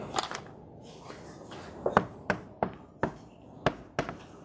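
Chalk tapping and scratching on a blackboard while writing: a string of sharp, irregular clicks, about three a second, starting about one and a half seconds in.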